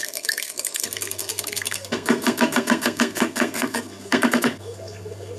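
Eggs being beaten in a glass bowl, a fast run of light clinks against the glass. Then a knife chopping onion on a plastic cutting board in quick, even strokes, about five a second, in two runs with a short break between them.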